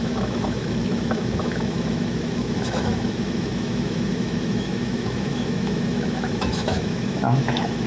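Hot rose water draining through a metal sieve into a glass jar: a steady trickle, with a few faint clinks.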